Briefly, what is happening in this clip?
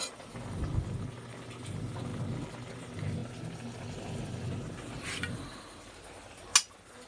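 Adobo meat boiling in liquid in a wide metal pan, a steady bubbling simmer.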